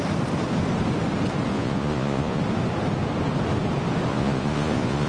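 Strong wind buffeting the microphone: a steady, unbroken low rumble with hiss above it.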